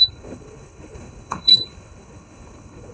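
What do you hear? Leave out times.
Brother ScanNCut SDX135 cutting machine's touchscreen giving short high beeps as its buttons are tapped with a stylus.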